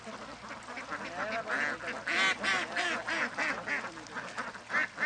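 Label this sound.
animal calls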